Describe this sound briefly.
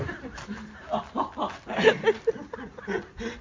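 A person laughing in short, repeated bursts.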